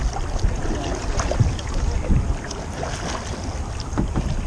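Water splashing and lapping as one kayak is paddled and tows a second kayak on a line, with wind rumbling on the microphone. The splashes come irregularly over a steady rush of water.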